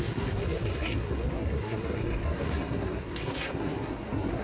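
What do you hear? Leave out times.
Steady low outdoor rumble with a few short scrapes of a steel pointing iron working lime mortar into brick joints.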